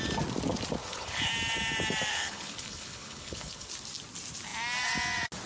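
Harri sheep bleating: a short bleat at the start, a long bleat lasting about a second from about a second in, and another near the end that cuts off suddenly. A scatter of knocks and shuffling runs under the first half.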